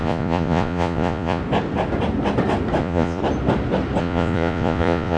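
GWR Manor class 4-6-0 steam locomotive 7802 Bradley Manor hauling its train, its exhaust beating quickly and evenly at about six chuffs a second, heard from a carriage window. A few louder knocks from the running gear come through now and then.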